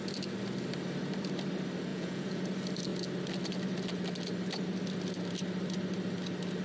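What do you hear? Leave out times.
An engine running with a steady low hum, and light scattered clicks and taps as the clips of a truck's air cleaner housing cover are worked by hand.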